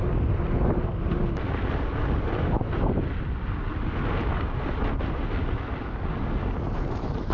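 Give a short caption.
Wind buffeting the microphone over the rumble of electric unicycle tyres rolling along a wet, gravelly dirt track.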